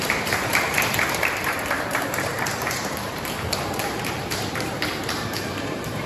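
Audience clapping, a dense patter of hand claps that thins out in the second half.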